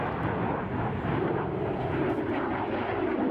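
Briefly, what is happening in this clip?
Yakovlev Yak-130 jet trainer's twin turbofan engines as it flies aerobatics overhead.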